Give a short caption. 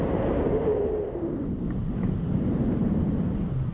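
Wind buffeting the microphone: a loud, steady low rumble.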